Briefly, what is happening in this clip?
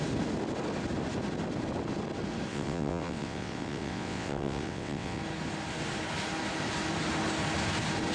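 Union Pacific loaded coal train rolling past: a steady rumble of steel wheels on rail from the passing coal cars.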